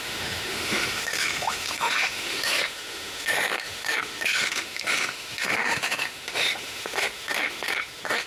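Metal spoon scraping and stirring around the inside of a stone molcajete, swirling a little water to rinse out the last of the ground chile sauce: a run of irregular scrapes and clinks.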